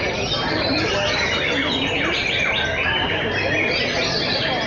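Several caged white-rumped shamas (murai batu) singing at once in competition: a dense, unbroken mix of overlapping whistles, rising and falling phrases and rapid chattering trills.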